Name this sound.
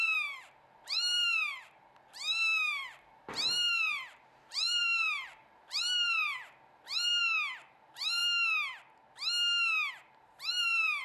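kitten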